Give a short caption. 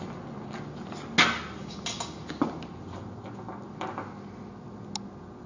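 Steel tree-stand parts and bolts knocking and clinking together as they are fitted by hand.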